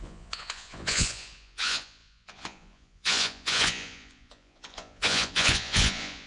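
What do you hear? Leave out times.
Hand work on a 178F engine: metal tools and engine parts clinking, knocking and scraping, an irregular run of sharp clicks and knocks with a few duller thumps. No engine running.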